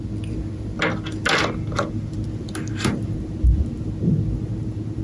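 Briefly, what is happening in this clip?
Hard plastic capsule shells handled and opened.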